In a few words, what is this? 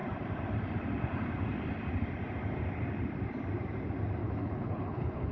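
jet airliner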